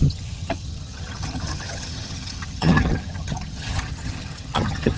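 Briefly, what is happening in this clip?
Watering can with a rose head sprinkling liquid onto grass and plants, with a couple of dull thumps.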